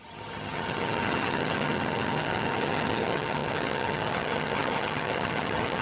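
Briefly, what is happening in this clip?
Electric jigsaw with a fine-toothed blade running steadily as it cuts clear acrylic sheet.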